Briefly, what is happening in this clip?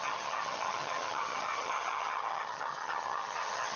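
Model railway trains running on the layout close by.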